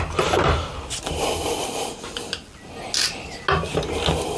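A thin metal pick prying and scraping at the case of a TPMS tyre pressure sensor clamped in a steel bench vice, with a few sharp clicks and scrapes.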